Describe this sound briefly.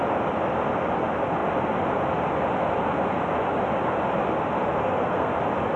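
Steady cabin noise of a KC-135 jet tanker in cruise flight: engine and airflow noise as an even, unchanging hiss.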